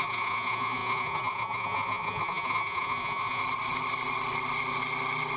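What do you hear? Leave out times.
Motorcycle engine ticking over steadily at a standstill.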